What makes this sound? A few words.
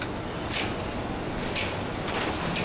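ticking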